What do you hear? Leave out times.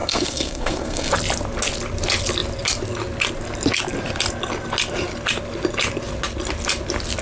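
A person eating rice and curry by hand: steady chewing and wet mouth sounds, with many short crunches and smacks.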